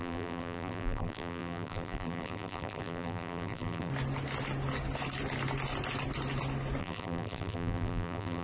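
Plastic zip bag crinkling and crackling as it is opened and handled, with sharp clicks of small plastic parts, in irregular bunches from about a second in until near the end, over a steady low hum.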